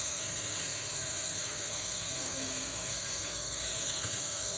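Espresso machine's pump running while coffee pours into a cup: a steady hum over an even hiss.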